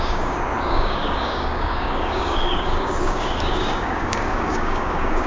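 Woodland ambience: a steady background hiss with faint short bird chirps in the first half, and a few light clicks in the second half.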